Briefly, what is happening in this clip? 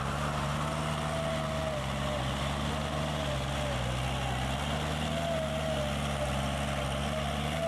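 Kubota L5018 tractor's diesel engine running under load, its pitch slowly rising and falling as it works, with the rotary tiller churning through flooded paddy mud.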